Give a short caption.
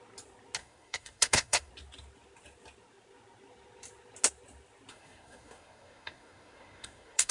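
Scattered small hard clicks and taps of hand tools and tiny screws handled on a desk, a few at a time.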